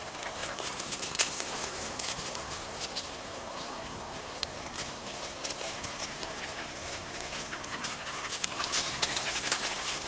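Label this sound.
dog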